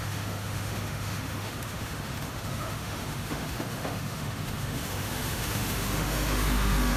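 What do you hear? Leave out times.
Egg and cabbage sizzling on a flat round griddle.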